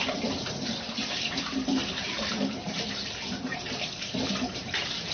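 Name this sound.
water tap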